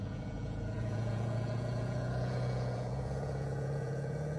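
Lifted Ford Super Duty pickup's engine pulling as the truck drives along, its note rising slowly and steadily.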